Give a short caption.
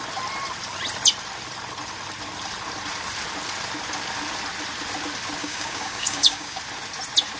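Steady heavy rain with water trickling, and a baby macaque calling over it: a couple of faint soft coos.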